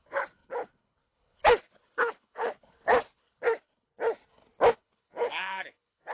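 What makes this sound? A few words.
dog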